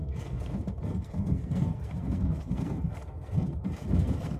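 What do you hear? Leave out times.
A car driving over a rough, potholed road patched with coarse crushed stone: a steady low rumble of tyres and engine, broken by frequent knocks and rattles from stones and holes.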